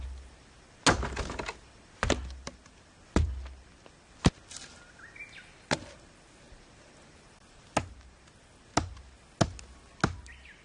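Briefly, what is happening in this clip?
A nata (Japanese hatchet) chopping into a wooden board stood on a stump, splitting it for firewood.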